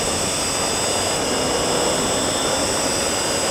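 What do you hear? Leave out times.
Steady rush of wind over a sport motorcycle, with its engine under full throttle, accelerating along a straight at over 200 km/h in the top gears.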